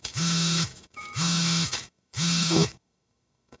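Three loud electric buzzes of about half a second each, evenly spaced and steady in pitch, each sliding briefly up as it starts and down as it stops.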